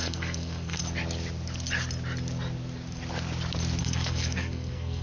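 Dogs play-fighting, making short scattered vocal sounds, with one sharp click a little under four seconds in, over a steady low hum.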